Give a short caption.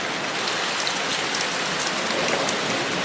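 Steady downpour of rain, with several rumbles of thunder rolling over it.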